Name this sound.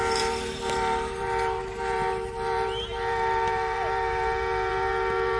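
train horn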